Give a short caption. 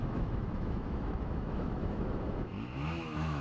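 Motorcycle riding at highway speed, with heavy wind rush on the microphone over the engine.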